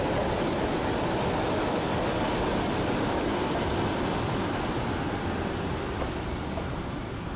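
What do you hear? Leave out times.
Electric commuter train running past on the tracks.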